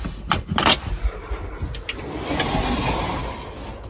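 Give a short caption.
Closet handling noises.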